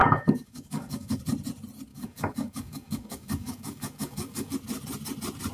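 Boiled potato being grated by hand on a metal grater set in a bowl: a knock just after the start, then a steady run of short rasping strokes, about four to five a second.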